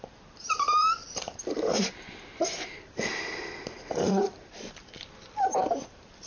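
American Bully puppy whining and grunting in protest while being held still for stitch removal from its cropped ears: a short high wavering whine about half a second in, then several lower grunting cries.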